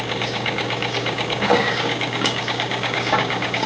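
Toy blender's small electric motor running with a steady, fast buzz. A few light knocks come in about halfway through.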